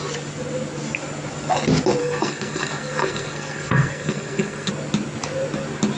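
Metal spoon stirring flour into a batter in a bowl: faint scraping with light ticks of the spoon against the bowl, and two louder knocks about one and a half and three and a half seconds in.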